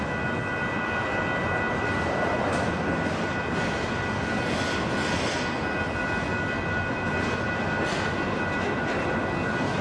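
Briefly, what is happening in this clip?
Double-stack intermodal freight train rolling past, its container well cars rumbling and clacking over the rails, with a steady high whine held over the noise.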